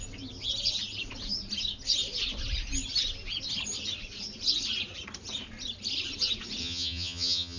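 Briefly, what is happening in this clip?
Many small songbirds chirping in a dense, continuous chorus of quick high calls.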